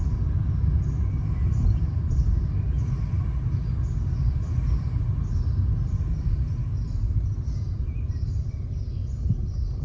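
Steady low rumble of a car driving along the road, with a fast, regular run of short high chirps, about two to three a second, over the top.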